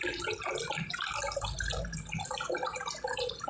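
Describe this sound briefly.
Small waterfall spillway pouring into a koi pond: a steady splashing of falling water on the pond surface.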